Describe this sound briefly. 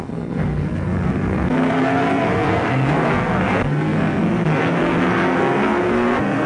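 1930s Grand Prix racing car engines running at high revs, their pitch rising and falling as the cars come past, with a few short dips in loudness between passes.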